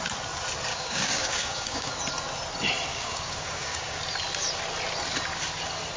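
A few sharp, irregular clicks of a knife blade against a freshwater mussel's shell as it is pried open, faint over a low background hiss.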